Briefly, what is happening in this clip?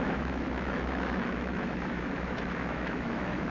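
Steady drone of Vickers Wellington bomber engines in flight: a low hum under a rushing noise, unchanging in level.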